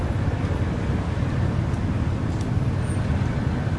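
Steady outdoor background noise: a low rumble with an even hiss over it and a couple of faint ticks.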